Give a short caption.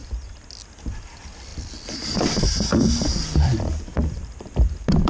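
Irregular knocks, bumps and rustling against a plastic kayak hull while a hooked fish is fought on a spinning rod and reel, with a few short spells of high hissing.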